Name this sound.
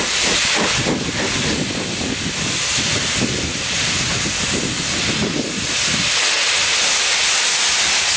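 steam locomotive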